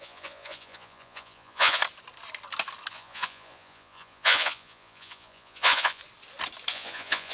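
Airsoft electric rifle fire: three short bursts, each lasting a fraction of a second, about two seconds apart, with scattered sharp clicks between them.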